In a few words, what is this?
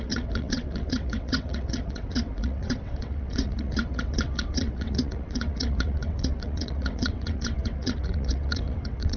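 pinecone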